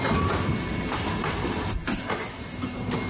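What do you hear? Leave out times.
Fully automatic N95 cup mask production machine running.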